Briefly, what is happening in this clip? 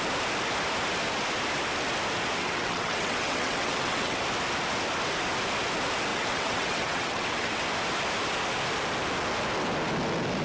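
F/A-18 jet engines on a carrier flight deck.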